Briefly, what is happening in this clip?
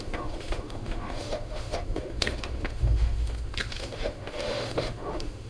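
Close-miked chewing of a mouthful of rice eaten by hand, with wet mouth clicks and smacks throughout.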